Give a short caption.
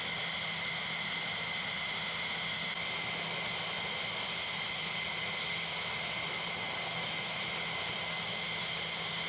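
Twin Pratt & Whitney F100 turbofans of an F-15E Strike Eagle running at ground idle: a loud, steady jet whine with high unchanging tones over a constant rush.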